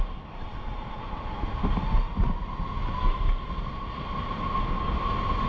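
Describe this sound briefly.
Electric go-kart's motor whining, its pitch rising and falling with speed, over a steady low rumble and frequent knocks from the kart running on the track.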